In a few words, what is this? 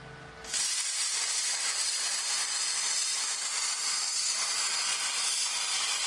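plasma cutter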